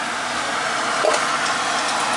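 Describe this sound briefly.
Steady outdoor background hiss with sharp handling clicks from the handheld camera.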